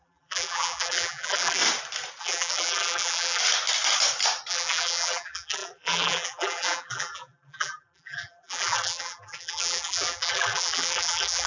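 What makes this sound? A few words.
plastic packet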